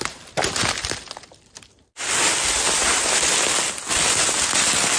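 Dry leaves and twigs crackling and rustling. After a short gap, footsteps crunch through dry leaf litter over a steady rushing background.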